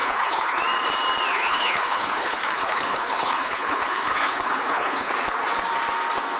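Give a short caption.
Audience giving a standing ovation: dense, steady applause, with a few voices calling out over it.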